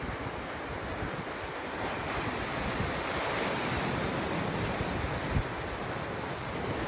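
Surf washing against the shore and wind buffeting the microphone, the wash swelling a little about halfway through.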